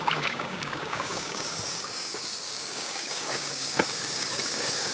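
Water trickling in a shallow muddy stream around bare feet, which about a second in gives way to a steady high hiss with a single sharp knock near the end.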